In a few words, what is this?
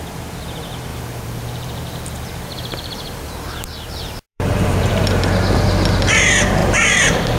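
crow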